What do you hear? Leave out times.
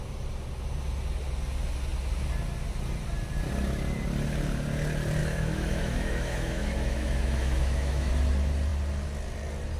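Truck engine running steadily while driving through town traffic, heard from inside the cab as a low rumble.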